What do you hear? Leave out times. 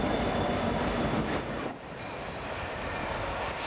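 Freight trains passing close by: locomotives and the steady rumble and clatter of freight cars rolling over the rails.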